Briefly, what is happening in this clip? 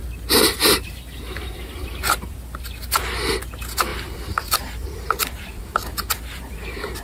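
Knife whittling a small piece of wood: short, quiet scraping cuts and sharp clicks, irregularly spaced.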